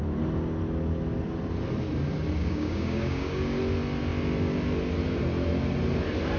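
Two V8 muscle cars at full throttle down a drag strip. The engine note climbs, drops back at each gear change, then climbs again.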